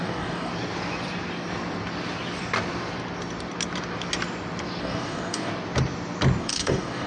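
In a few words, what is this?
wrench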